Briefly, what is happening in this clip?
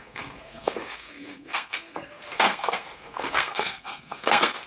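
Beyblade Burst toy packaging being handled and torn open by hand: irregular crinkling of plastic and crackling, ripping card.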